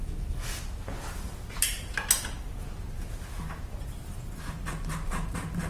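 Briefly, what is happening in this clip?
Hand tools and small metal parts clicking and clinking against the aluminium primary cover of a 1951 Vincent Rapide as its fittings are undone.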